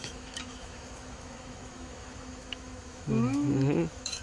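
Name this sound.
insect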